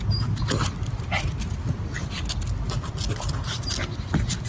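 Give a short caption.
Two dogs play-wrestling on stone paving: faint scuffling with scattered short scratches and clicks throughout.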